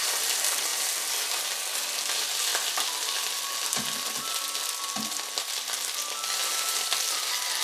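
Salmon fillets sizzling steadily in hot oil in a nonstick frying pan, with a few soft knocks as tongs turn the pieces onto their sides.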